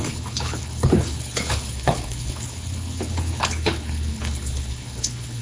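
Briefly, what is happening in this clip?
Chopped garlic and whole dried red chillies sizzling gently in a little hot oil in a nonstick frying pan, the tempering step of a dish.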